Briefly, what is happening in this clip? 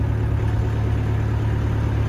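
TimberKing band sawmill running at a steady speed.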